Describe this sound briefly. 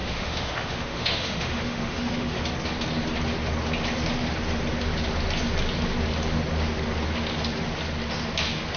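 Steady rain-like noise with a low rumble underneath and scattered small ticks like drops. It runs evenly without a break.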